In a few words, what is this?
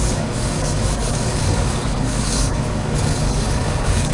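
pencil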